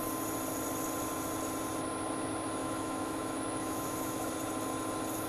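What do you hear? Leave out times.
Wood lathe motor running with a steady hum while the spinning wooden pen part is sanded with fine abrasive, a high hiss that swells and fades as the abrasive is pressed on and eased off.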